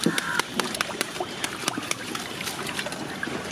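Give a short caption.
A hand stirring and swishing a milk mixture in a steel basin, making a steady wet sloshing and squelching with many small clicks and scrapes against the metal.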